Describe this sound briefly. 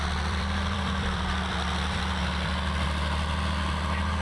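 Caterpillar 633 elevating scraper's diesel engine running at steady low revs as the machine drives forward.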